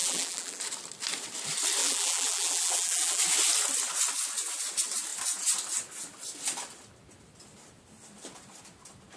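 Dry autumn leaves rustling and crackling in quick, irregular bursts as a ferret scampers and tumbles through them, dying away about three-quarters of the way through.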